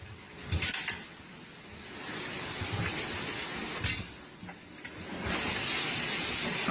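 Knocks and scrapes of a dual truck wheel being pulled off its hub studs and rolled by hand, over a steady hiss that grows louder about five seconds in.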